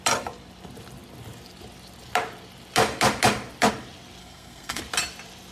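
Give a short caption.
A spatula stirring sliced cucumbers in a non-stick frying pan. It knocks sharply against the pan.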